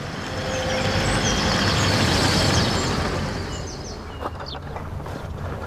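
A vehicle passes, its sound swelling to a peak about two and a half seconds in and fading away, while small birds chirp.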